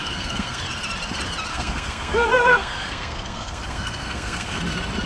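Electric motors of radio-controlled monster trucks whining as the trucks drive, with a short high wavering voice about two and a half seconds in.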